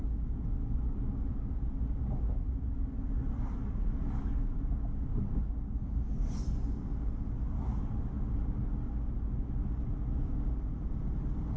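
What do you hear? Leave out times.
Car driving at highway speed: a steady low rumble of road and engine noise, with a few brief rushing swishes scattered through it.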